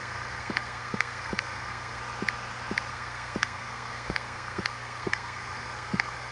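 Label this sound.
air pump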